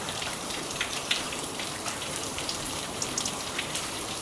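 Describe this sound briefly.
Wild birds calling and chirping, short scattered calls.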